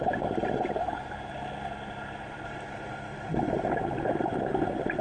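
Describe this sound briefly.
Scuba diver's breathing underwater.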